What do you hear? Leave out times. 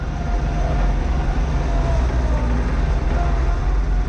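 Bobcat 463 skid steer's small diesel engine running loud and steady under the cab, with a steady whine over its rumble as the machine drives along pushing its plow blade.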